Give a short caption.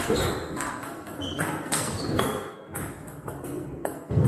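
Table tennis rally.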